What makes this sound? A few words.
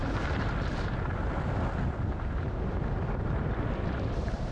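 skis on snow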